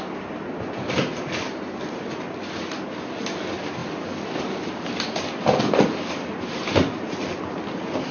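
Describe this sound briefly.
Cardboard box being cut open with scissors and torn apart by hand.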